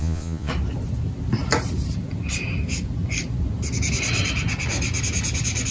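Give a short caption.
Black felt-tip marker on paper. First come a few separate short taps and strokes.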